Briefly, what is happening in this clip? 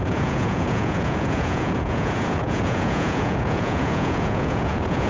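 Strong storm wind buffeting the microphone in a loud, steady rush, over choppy water with waves breaking and splashing against the bank.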